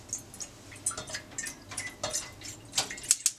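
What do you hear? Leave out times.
Orange juice poured from a plastic measuring jug into a stainless steel saucepan, splashing and pattering in the pan.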